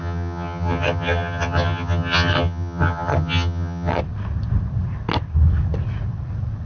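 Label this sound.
paper model pieces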